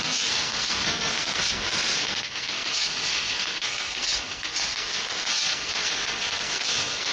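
Irregular small clicks and rustling over a faint steady hiss, like close handling noise.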